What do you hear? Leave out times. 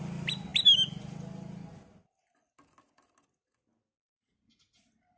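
Ruby-throated bulbul (kutilang emas) giving short, sharp whistled notes.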